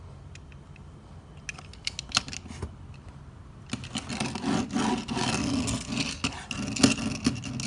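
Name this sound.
toy car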